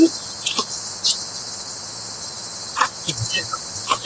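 A single sharp knock of a tennis ball, about three seconds in, followed by a few faint ticks. Before it the court is mostly quiet, apart from the tail of a voice at the very start and a faint tick about a second in.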